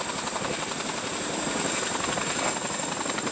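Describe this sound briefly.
CH-47 Chinook tandem-rotor helicopter hovering close by.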